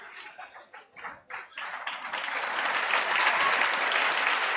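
Classroom audience clapping: a few scattered claps at first, then applause building to a steady clapping.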